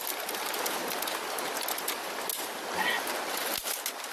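Split bamboo strips of a woven fish trap clacking and knocking as the panel is bent and pulled into a cylinder: a few sharp clacks, several close together near the end, over the steady rush of the river.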